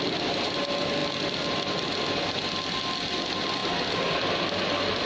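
Robotic arc welding on a steel pipe: the welding arc crackles and buzzes steadily, throwing spatter, with a faint steady whine underneath.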